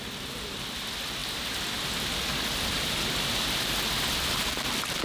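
Heavy rain falling on a river's surface: a steady hiss that grows louder, with two short knocks near the end.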